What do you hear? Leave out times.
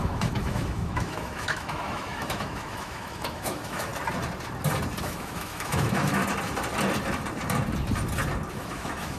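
Wire crab pots clanking and rattling as they are hauled aboard, shaken out and handled on a crab work boat, with scattered sharp knocks, over the boat's engine running.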